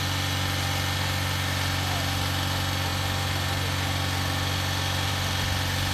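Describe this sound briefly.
Vauxhall Corsa engine idling steadily close up, running as the donor car to jump-start a car with a flat battery.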